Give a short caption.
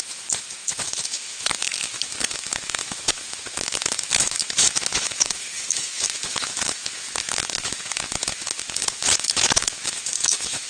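Putty knife scraping premixed tile adhesive out of a plastic tub and spreading it on the back of a tile strip.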